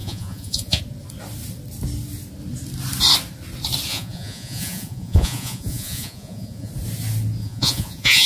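Scattered light clicks and scrapes of handling at the table, over a faint low hum. Near the end comes a louder, hissy scraping rustle as a hand moves the pieces of charred grilled chicken on the plate.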